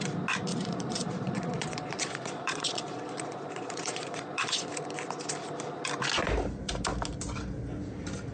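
Clear plastic cash envelopes crinkling and paper bills rustling as folded notes are pulled out and laid on a pile, with irregular light clicks and taps. A brief sliding swish comes about six seconds in.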